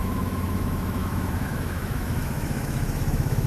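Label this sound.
engine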